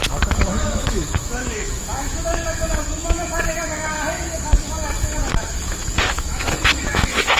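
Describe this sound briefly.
Steady high-pitched insect drone.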